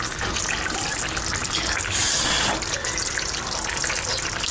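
Chicken livers simmering in sour cream sauce in a frying pan: a steady soft bubbling and crackle, with a brief louder hiss about two seconds in.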